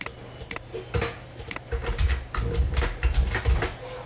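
Computer keyboard keys clicking: four sharp clicks about half a second apart, then lighter, quicker tapping.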